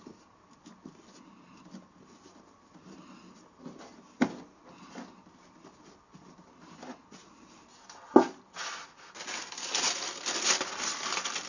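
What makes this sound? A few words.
paper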